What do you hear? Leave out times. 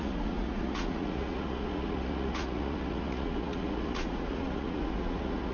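A fan running with a steady hum and a low, even tone.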